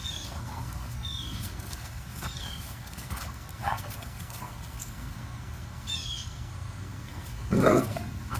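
Great Danes at play: a dog gives two short play vocalizations, the louder about seven and a half seconds in and another near the end. A bird chirps in quick falling notes several times in the background.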